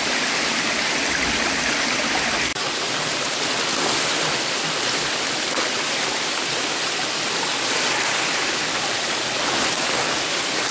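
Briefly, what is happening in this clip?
Steady rush of flowing water, with a few faint knocks in the later part.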